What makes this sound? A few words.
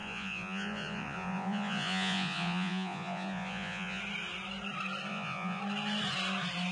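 car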